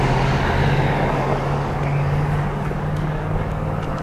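Steady low hum under an even haze of outdoor traffic noise.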